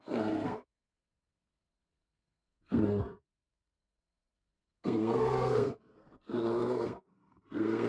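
Bear growling: five separate deep, rough calls with dead silence between them. The longest, about a second, comes just past halfway.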